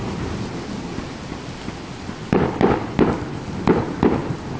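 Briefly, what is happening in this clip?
Fireworks shells bursting.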